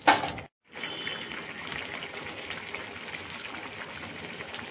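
A spatula knocks once against a metal kadai, then after a short break comes a steady, fine sizzling hiss from the thick paneer and potato curry bubbling in the pan.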